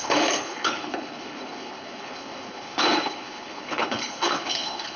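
A few sharp clinks and knocks of hard household objects, the loudest about three seconds in, with quiet room tone between them.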